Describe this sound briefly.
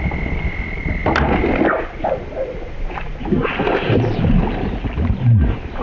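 A hooked crucian carp splashing and churning the water as it is played in on a float rod, with irregular surges of sloshing.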